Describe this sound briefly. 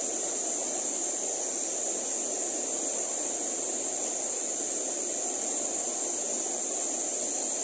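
Mountain stream rushing steadily over rocks through white-water rapids.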